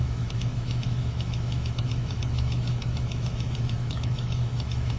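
A steady low electrical hum with faint, fast, evenly spaced ticking over it.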